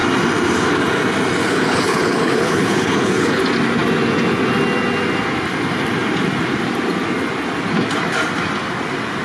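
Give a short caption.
Heavy snow-clearing machinery and trucks running in a steady, loud rumble.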